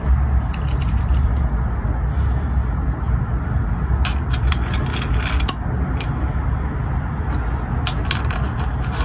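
Light metallic clicks and clinks in scattered bunches as small metal parts are fitted onto a go-kart's axle at the wheel hub, over a steady low rumble.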